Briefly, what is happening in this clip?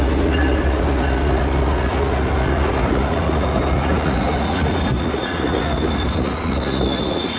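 UTA FrontRunner MP36PH-3C diesel locomotive, with its EMD 16-cylinder two-stroke engine, arriving at low speed. A bell rings steadily.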